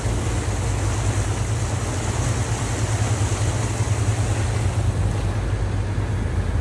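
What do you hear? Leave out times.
Small ferry's engine running steadily under way, a deep hum, mixed with the churn of its propeller wash and wind on the microphone.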